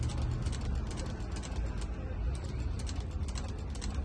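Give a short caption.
Old cylinder-arm shoe patcher sewing machine stitching through a sports shoe's upper.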